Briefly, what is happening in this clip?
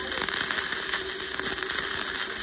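Electric welding arc crackling and sizzling steadily as a bead is run on steel square tubing, with a faint steady hum under it.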